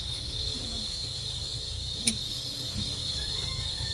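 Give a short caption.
Crickets trilling steadily in a high, unbroken band.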